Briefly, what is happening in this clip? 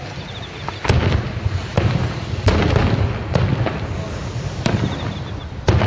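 Aerial firework shells bursting.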